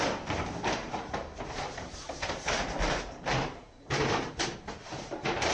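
Brown paper grocery bag rustling and crinkling in irregular crackles as it is carried and lifted, with a few dull bumps.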